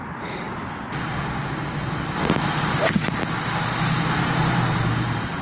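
Golf cart running with a steady low hum that strengthens about half a second in, with a few sharp clanks and clicks in the middle.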